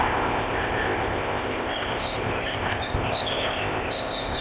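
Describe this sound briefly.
Steady low outdoor background noise.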